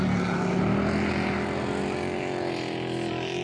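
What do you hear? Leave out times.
Dirt-track race truck engines running hard as the trucks lap the oval, a steady loud engine drone whose pitch shifts slightly as they go around.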